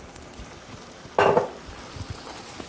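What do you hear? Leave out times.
Metal kitchen tongs clinking against a cast-iron pan.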